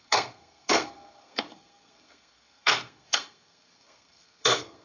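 Steel push-button magnetic indicator base clacking down onto a steel plate: six or seven sharp metal clacks, irregularly spaced, some ringing briefly.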